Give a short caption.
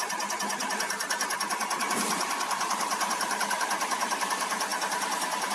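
CR819 injector test bench running an automatic test on a Cummins EUI unit injector, its cam drive turning at 400 rpm with a fast, even ticking as the injector fires.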